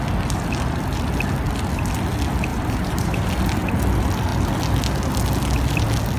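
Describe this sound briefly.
Outdoor ambience just after rain.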